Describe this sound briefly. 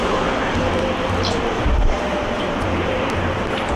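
Steady outdoor background noise.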